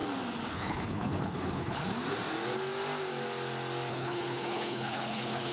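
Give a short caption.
V-8 engine of a modified garden pulling tractor revving in short blips.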